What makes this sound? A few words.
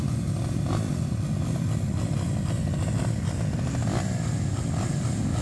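motorcycle engine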